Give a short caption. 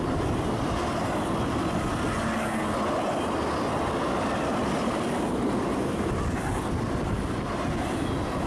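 Cars of a CSX intermodal freight train, trailers on flatcars and double-stack container well cars, rolling steadily past close by. A loud, continuous rumble of steel wheels on rail, with wheels clacking over rail joints now and then.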